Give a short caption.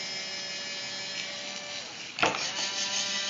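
Small geared motors of a toy robot arm whining as it moves, in three spells.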